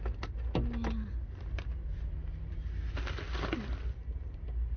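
Inside a moving minivan: a steady low road and engine rumble, with scattered clicks and knocks of loose items and camera handling, and a brief rush of noise about three seconds in.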